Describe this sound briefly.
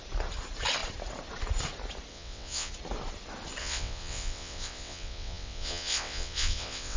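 Snowshoes in deep snow.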